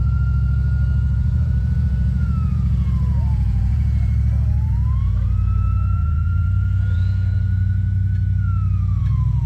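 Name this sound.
vehicle engine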